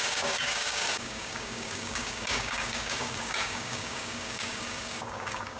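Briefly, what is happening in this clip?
A dozen or so knife strokes chopping vegetables on a cutting board.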